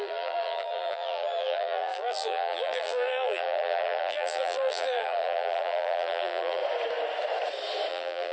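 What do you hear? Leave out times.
Loud, continuous stadium crowd noise: many voices blending together without pause.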